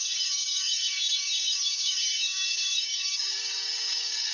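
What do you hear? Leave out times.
Scattered clicks and knocks.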